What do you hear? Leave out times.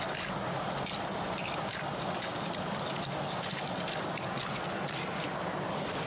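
Small mountain waterfall rushing steadily over rocks.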